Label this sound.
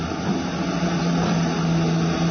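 RC excavator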